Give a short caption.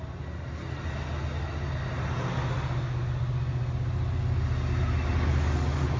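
EMD F59PHI diesel-electric locomotive pushing a bilevel passenger train out of the station. Its 12-cylinder 710 prime mover runs under load with a strong low engine note, over the roll of the cars' wheels on the rails.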